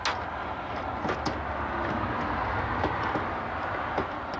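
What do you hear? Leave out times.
Scattered sharp clicks and ticks from a screwdriver working on the terminal screws and wires of a ceiling-mounted camera base, over a steady outdoor background noise.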